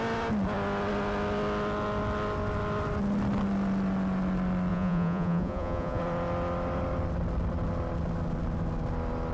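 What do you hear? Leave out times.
Suzuki GSX-S1000's inline-four engine running through an aftermarket Firetong Willy Made exhaust while riding at a steady cruise.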